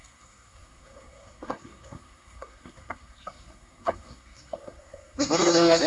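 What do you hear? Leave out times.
A goat bleating.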